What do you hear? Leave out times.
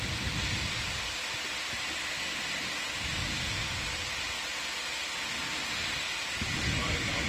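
Steady background hiss of control-room equipment.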